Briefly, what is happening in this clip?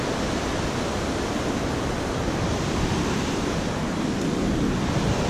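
Steady rushing of fast creek water.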